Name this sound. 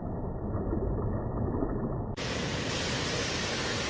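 waterfall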